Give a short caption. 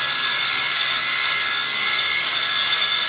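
Table saw with a carbide-tipped blade cutting through 1/4-inch aluminium plate.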